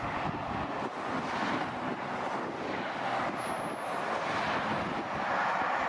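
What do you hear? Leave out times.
Steady noise of motorway traffic: heavy lorries and cars going by on the dual carriageway, mostly tyre noise on the road surface. It swells and eases as vehicles pass close beneath.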